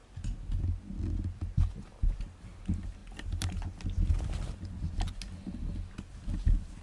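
A cat rubbing and bumping against the camera, its fur scuffing over the microphone in low, uneven rumbles with sharp clicks and knocks, starting about half a second in.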